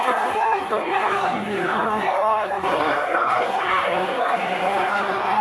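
A crowd of people talking and calling out over one another, many voices at once with no single speaker standing out.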